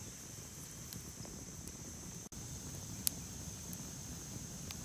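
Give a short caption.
Split-wood campfire crackling.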